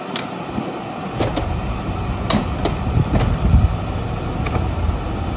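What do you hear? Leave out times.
Mercedes-Benz R129 SL500's electro-hydraulic soft top closing: a steady low mechanical run with a series of clicks and clunks as the top frame comes down onto the windshield and latches.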